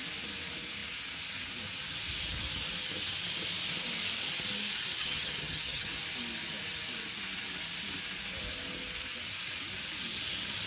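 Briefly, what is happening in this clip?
N-gauge model of a 485 series limited-express train running laps of an oval of track.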